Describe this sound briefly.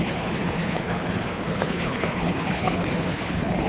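Steady rain on wet street paving, with scattered light taps.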